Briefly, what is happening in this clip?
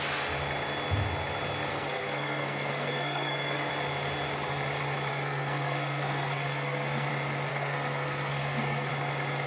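Electric drywall sander running steadily, a constant motor hum that does not change.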